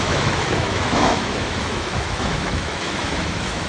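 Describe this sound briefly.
Storm wind and rain: a steady rush of noise with heavy low buffeting of wind on the microphone.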